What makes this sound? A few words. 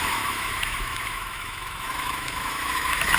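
motorcycle engine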